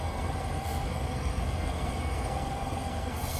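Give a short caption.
Freight train rolling past with its diesel locomotives running, a steady low rumble of engines and wheels on rail, with a few brief high hisses.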